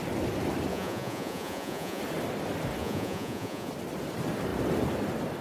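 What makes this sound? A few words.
ocean waves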